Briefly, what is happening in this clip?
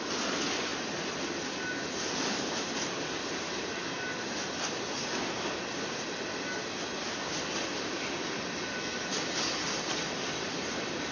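Freight cars of a Union Pacific manifest train rolling past: a steady rumble and rattle of steel wheels on rail, with clickety-clack over the joints.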